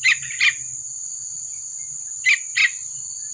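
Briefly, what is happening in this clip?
Juvenile yellow-vented bulbul (trucukan) chirping.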